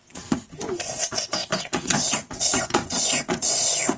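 A person's voice making breathy hissing mouth noises, with a few short voiced sounds, in an irregular run of bursts.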